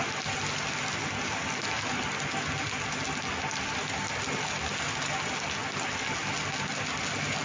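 Butter sizzling faintly under paneer wraps roasting on a hot tawa, a steady soft crackle with many small pops.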